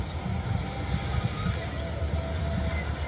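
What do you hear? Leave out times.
Diesel engines of single-drum soil compactor rollers running, a steady deep rumble that swells and dips slightly.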